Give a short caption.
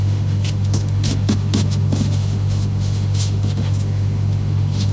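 Hands tying a twine bow around a cardstock panel: faint rustling, scraping and light ticking of the twine and card, over a steady low hum.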